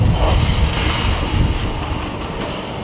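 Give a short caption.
Goa Express passenger train moving along a station platform, heard from inside a coach: a steady low rumble of the wheels on the rails with faint clicks.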